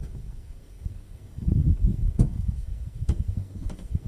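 Low, steady rumble of a camper van's engine running at idle after being stopped over a drain channel, with a few light clicks or knocks.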